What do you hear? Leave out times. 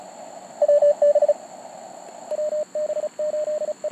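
Morse code (CW) tones at about 600 Hz from a Mountain Topper MTR4B QRP transceiver, keyed on and off in a CWT contest exchange of callsigns, names and member numbers.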